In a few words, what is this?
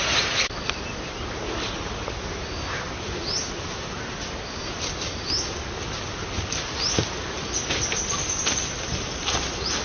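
rustling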